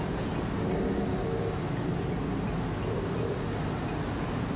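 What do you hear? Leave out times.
Kawasaki Versys motorcycle engine running steadily at low speed as the bike rolls across a ferry's vehicle deck.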